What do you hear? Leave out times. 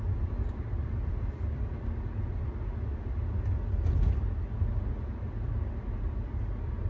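Car driving.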